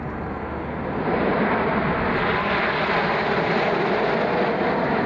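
A formation of BAe Hawk jet trainers flying past, their single Rolls-Royce Adour turbofans making a steady rushing jet noise that swells about a second in and then holds loud.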